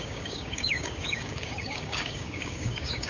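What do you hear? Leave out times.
Footsteps and small taps while walking on paving.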